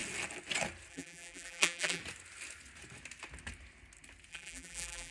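Thin plastic wrapping film being peeled off a cardboard box, crinkling in irregular crackles, with one sharp crackle about two seconds in.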